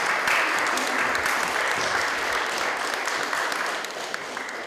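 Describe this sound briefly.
Audience applauding: a few claps.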